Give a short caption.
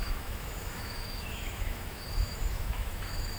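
Forest ambience.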